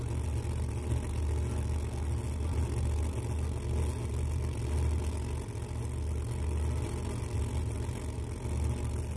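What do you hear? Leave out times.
Two supercharged Pro Mod drag cars idling side by side: a steady, loud, low idle with no revving.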